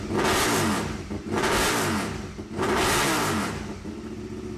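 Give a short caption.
Aprilia RSV Mille's 998 cc V-twin running loud on its first start after a rebuild, revved up and down in several blips.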